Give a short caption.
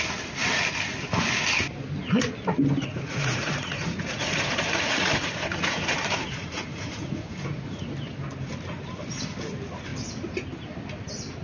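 Dry leaves rustling as they are handled and pushed into a clay mud stove to light it, with scattered clicks.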